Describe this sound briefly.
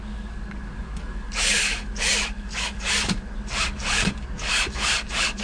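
Cordless drill-driver run in many short, quick bursts, in three clusters, as it drives fixings into a door frame.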